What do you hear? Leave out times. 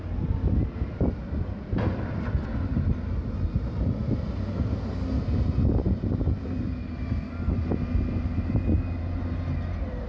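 Heavy diesel earthmoving machinery working: a steady low engine rumble with frequent metallic clanks and knocks.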